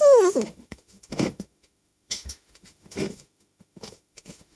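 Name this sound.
puppy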